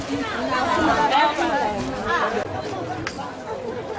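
Several people talking, voices overlapping in chatter, with one short sharp click near the end.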